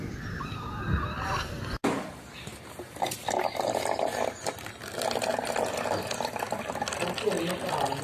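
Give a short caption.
Water trickling from an upside-down plastic bottle into a paper cup in a homemade bottle-and-cardboard water dispenser model, with faint voices in the background.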